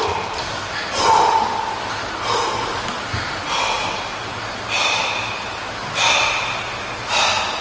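A man breathing hard, with heavy gasping breaths about once every second or so, recovering from a set of twenty 100 kg barbell squats.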